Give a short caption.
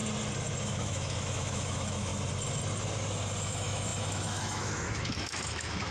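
Caterpillar 14H motor grader's diesel engine running steadily under load as the grader works its blade across the dirt.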